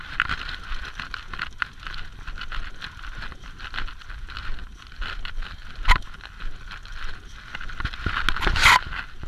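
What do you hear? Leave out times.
Mountain bike rolling over grassy ground, heard through a handlebar-mounted camera: steady rattling and tyre noise.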